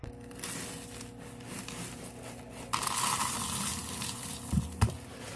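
Dry cereal poured from a plastic container into a plastic bowl: a rattling pour, loudest for about a second midway, with a sharp knock near the end. A steady low hum runs underneath.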